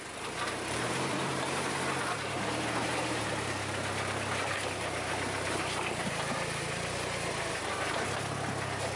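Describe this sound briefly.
4x4 vehicle's engine running at low speed while crawling over a rocky track.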